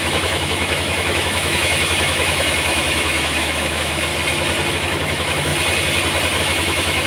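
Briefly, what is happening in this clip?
Large sawmill band saw running steadily, its blade ripping lengthwise through a huge trembesi (rain tree) log in one even, unbroken machine drone.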